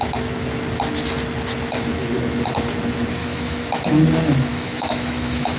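Computer mouse clicking: a dozen or so faint, sharp clicks at irregular intervals, several of them quick double-clicks.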